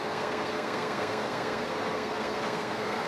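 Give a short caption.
Laser cutter running while it engraves stone tile: a steady air-blower hiss, fan or air-assist, with one steady mid-pitched tone on top.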